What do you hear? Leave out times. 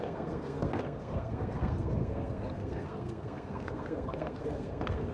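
Indistinct chatter of many voices across an outdoor sports field.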